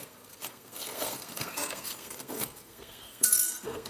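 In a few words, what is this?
metal clinking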